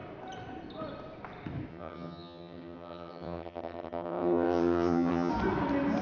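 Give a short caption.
Live basketball game sound in a large gym: a ball dribbling on the hardwood under crowd noise.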